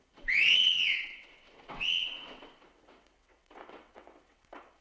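Loud human whistling from a cinema audience: a sharp whistle that rises then falls, then a second, held whistle about a second and a half later, followed by fainter stirring in the hall. It is protest whistling because the screening has stopped.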